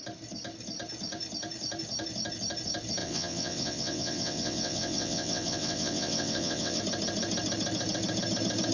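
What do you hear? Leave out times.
Newman-type electric motor prototype running on 9 V batteries as it starts up.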